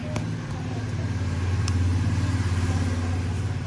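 A low droning rumble that swells to its loudest about halfway through and eases off near the end, with two faint clicks in the first two seconds.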